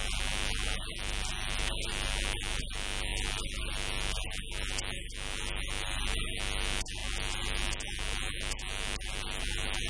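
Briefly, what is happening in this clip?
Steady hiss and static from the recording, with a thin high whine and a low hum throughout; no voices come through.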